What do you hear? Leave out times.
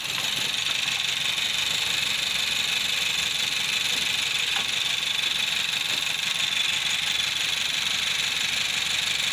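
2017 Nissan X-Trail engine idling roughly at about 720 rpm, heard steadily with the hood open. The rough idle is the misfire-like running complaint behind a P0335 crankshaft position sensor code.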